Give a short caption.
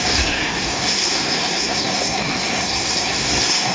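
Small model jet turbine engine running on the ground.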